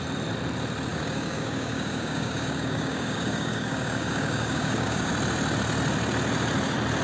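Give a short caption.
John Deere 5405 tractor's three-cylinder diesel engine running steadily under load while driving a rotavator through wet paddy mud.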